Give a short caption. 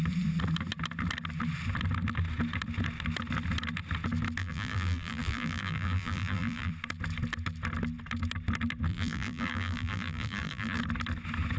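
Downhill mountain bike running fast over a loose, rocky trail: a constant dense rattle and clatter of tyres, chain and frame on the stones over heavy wind rumble on the camera microphone.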